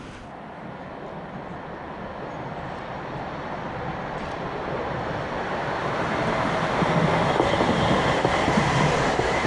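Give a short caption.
City tram running on its rails, the rumble of wheels on track growing steadily louder as it approaches and passes.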